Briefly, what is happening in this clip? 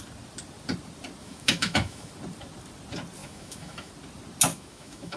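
Irregular clicks and small knocks of hand work on the lid-spring hardware of a wooden toy box: the spring and its screws are being fitted.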